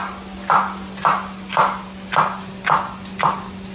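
Chef's knife slicing a green bell pepper into thin strips on a wooden cutting board: eight evenly spaced knocks of the blade striking the board, about two a second.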